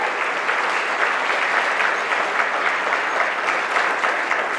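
A large audience of a few hundred clapping steadily.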